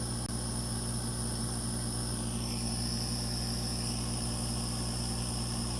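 Steady machine hum from running workshop equipment: a constant low drone with a faint high whine above it, unchanging throughout.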